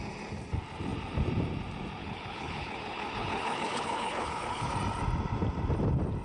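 Electric 6x6 RC truck's motor and gears whining as it reverses a boat trailer over gravel, with gusts of wind buffeting the microphone.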